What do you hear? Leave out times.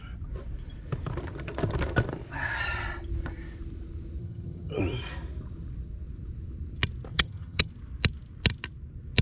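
Hand tools working a metal pipe fitting: scraping and knocks.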